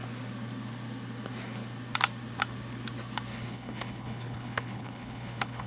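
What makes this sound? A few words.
clicks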